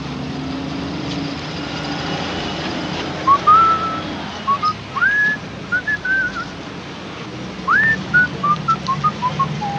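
A person whistling two short phrases of notes, several of them sliding up and then held, over a steady low background hum.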